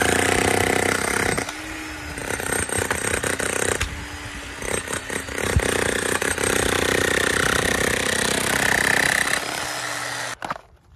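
Hercules electric demolition hammer chiseling out a cored plug of concrete, hammering in long runs that ease briefly about two and four seconds in and stop sharply near the end.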